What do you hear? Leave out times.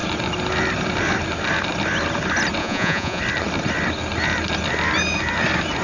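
Waterbirds calling: a long run of short repeated calls.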